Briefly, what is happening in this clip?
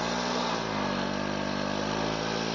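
Bajaj Pulsar NS motorcycle's single-cylinder engine held at high revs, its rear wheel spinning in place and digging into loose riverbed sand with the bike stuck.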